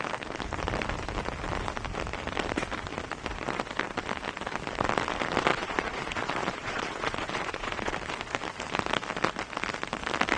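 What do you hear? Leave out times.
Steady rain falling on wet cobblestone streets: an even hiss made of many fine drop ticks.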